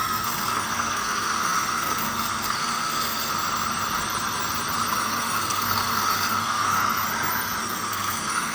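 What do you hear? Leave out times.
Ultrasonic dental scaler running with its water spray, together with the hiss of a saliva ejector, as it scales thick tartar off the lower front teeth.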